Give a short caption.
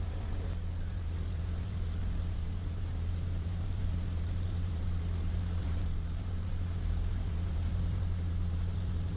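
Cessna 152's Lycoming O-235 four-cylinder piston engine running at low power while the aircraft taxis, heard from inside the cockpit as a steady drone.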